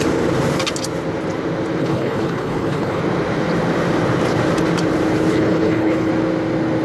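Steady engine and tyre noise of a car being driven, heard from inside the cabin, with a low hum and a couple of faint clicks.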